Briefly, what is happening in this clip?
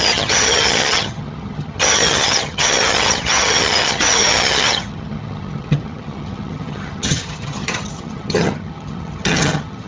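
Electric drill fitted with a homemade pipe plug cutter boring holes through rubber snowcat track belting.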